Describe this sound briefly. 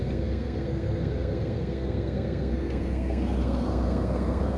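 Diesel engine of a JCB backhoe loader running steadily under working load, with three abrupt changes in its tone.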